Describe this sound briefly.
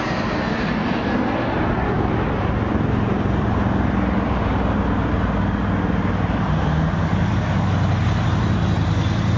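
Jet airliner engines at takeoff power: a loud, steady jet noise with low rumble and sweeping changes in tone as the aircraft climbs past.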